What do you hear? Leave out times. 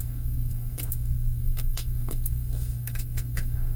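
Scattered plastic clicks and taps of Copic alcohol markers being capped, set down and picked up on a desk.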